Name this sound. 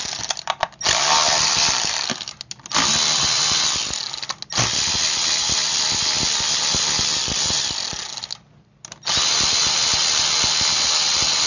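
power ratchet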